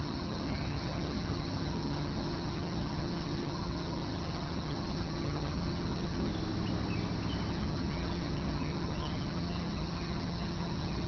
中路坑, 埔里鎮桃米里 - Bird calls
Crowing sounds, Bird calls, Early morning, Stream
Zoom H2n MS+XY